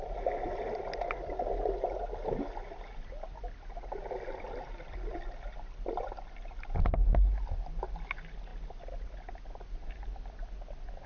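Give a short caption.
Underwater noise picked up by a submerged camera: a wavering, gurgling water sound that swells and fades, over a steady low hum.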